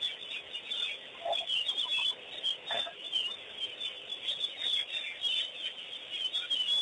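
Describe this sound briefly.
A chorus of wild birds calling and chirping, with many short overlapping calls and a few lower, fowl-like clucks.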